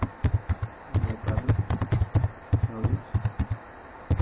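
Typing on a computer keyboard: an irregular run of quick key clicks that stops about three-quarters of the way through, followed by one last click near the end.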